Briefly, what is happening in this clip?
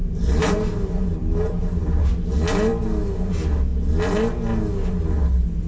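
Spec Miata race car's four-cylinder engine heard from inside the car under hard driving, its revs rising and falling several times.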